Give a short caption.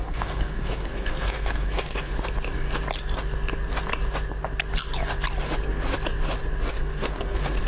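Close-up biting and chewing of a thin, flat orange snack sheet: a dense run of small crackly clicks and crunches over a steady low background hum.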